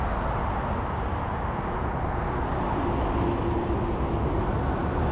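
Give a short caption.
Steady road traffic noise, a dense low rumble of passing vehicles that cuts in suddenly a moment in.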